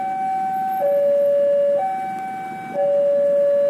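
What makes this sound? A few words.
level crossing alarm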